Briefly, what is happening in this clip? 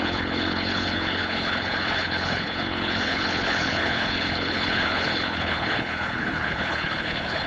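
Motorcycle engine running under way, heard from a camera on the bike, its note falling and rising with the throttle and gear changes, over road noise from the tyres on a loose dirt track.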